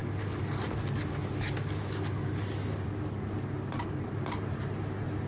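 Light scuffing and tapping of an otter's paws and a plush toy against a woven tatami mat as the otter pushes the toy along, with two sharper clicks about half a second apart past the middle, over a steady low room hum.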